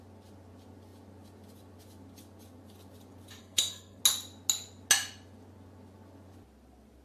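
A spoon knocking sharply against a bowl four times in quick succession, each knock ringing briefly, as minced garlic and ginger paste is tapped off into a stainless steel mixing bowl. Lighter ticks of utensil on dishware come before it.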